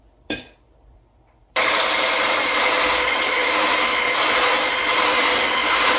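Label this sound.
flour sifter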